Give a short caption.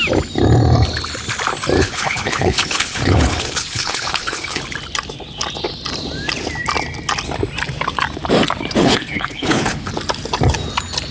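Wild boar grunting low and rooting through dry leaves and soil, with many small crackles and rustles and a few brief high chirps.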